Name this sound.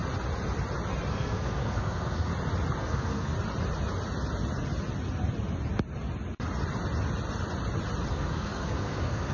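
water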